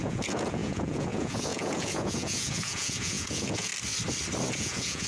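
Old wooden deck planking of a boat being pried and chiselled loose with a pry bar and a hammer and chisel: wood scraping and rubbing, with scattered knocks.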